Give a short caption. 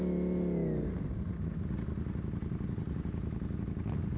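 KTM 890 Duke R's parallel-twin engine idling steadily.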